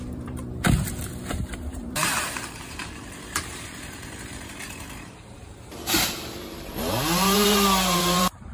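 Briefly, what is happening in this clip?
Chainsaw running at high revs and cutting cottonwood limbs.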